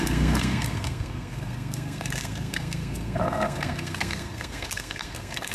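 Small crackles and clicks of hands rolling and pressing a rice-paper roll stuffed with crispy fried giant gourami and herbs, over a steady low hum.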